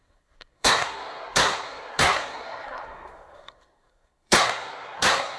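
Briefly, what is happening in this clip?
Glock 26 subcompact 9mm pistol firing in quick strings of two to four shots, with a few single shots between them.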